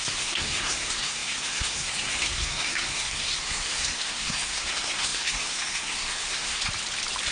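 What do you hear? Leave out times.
Steady rustling hiss of handling noise on a climber's handheld camera, with scattered small clicks and scrapes.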